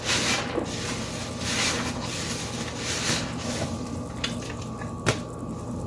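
Soaked sponges squeezed and squished in soapy water and thick suds: a run of wet squelches about a second apart, then softer, with two short sharp clicks about four and a half and five and a half seconds in.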